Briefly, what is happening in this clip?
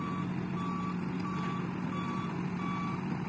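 Diesel engine of a Volvo crawler excavator running steadily under load.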